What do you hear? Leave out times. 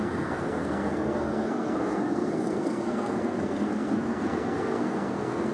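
Several BriSCA F1 stock cars racing, their V8 engines running loud and continuous. The engine note rises and falls over and over as the cars accelerate and ease off around the oval.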